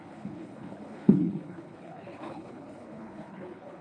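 A single dull thump about a second in, from a wired stage microphone being handled as it changes hands, over faint hall noise.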